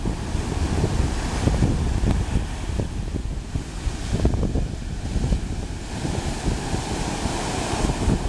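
Atlantic surf breaking and washing up the beach, its hiss swelling and fading a few times, with wind buffeting the microphone in a steady low rumble.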